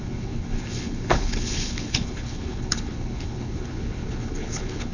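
Tarot cards being handled and moved through the deck: a handful of light clicks and a brief papery slide, over a faint steady room hum.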